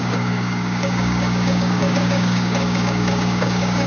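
Hot-air rework gun running at maximum airflow: a steady low hum with a faint hiss of air, as it melts the solder on a chip's pins to desolder it.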